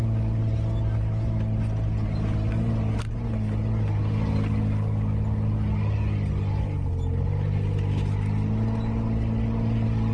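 Mitsubishi Pajero V6 engine running under load as the 4x4 crawls along a rutted dirt forest track, heard close up. A single knock about three seconds in, and the engine note dips briefly about seven seconds in, then climbs again.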